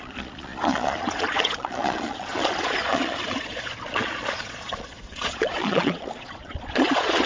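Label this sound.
water splashing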